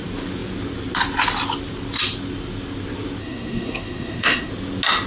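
Light clicks and scrapes of two metal spoons against each other as spoonfuls of sweet-potato filling are pushed off onto the dough: a scattering of short, sharp clicks, with a quick run of them about half a second in.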